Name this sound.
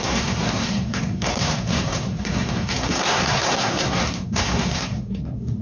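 chip bag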